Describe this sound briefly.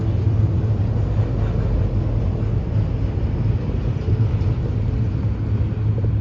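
Union Pacific freight train of autorack cars rolling past.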